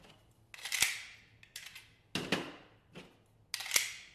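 A magazine is slapped into and dropped out of a Rock Island Armory 1911 TAC Ultra HC pistol's flared magwell again and again. This gives a quick run of about ten sharp metal clacks, some with a bright ring.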